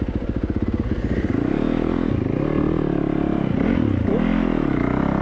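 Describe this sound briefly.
Yamaha YZ450FX single-cylinder four-stroke dirt bike engine, heard from the rider's helmet.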